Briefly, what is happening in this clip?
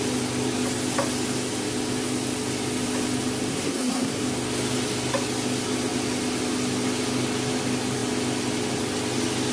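Marinated chicken pieces sizzling as they fry in a stainless steel roasting pan, with a spatula stirring and scraping against the pan.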